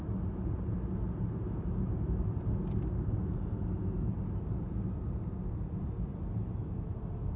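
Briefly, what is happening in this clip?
Steady road noise inside a car cabin at highway speed: a low rumble from the tyres and engine, with a few faint clicks.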